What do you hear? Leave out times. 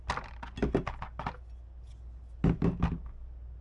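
Hand tools knocking and clinking on metal as a stuck shaft seal is pried and tapped out of a tractor hydraulic pump. The strikes come irregularly, with a few louder knocks spread among lighter clicks.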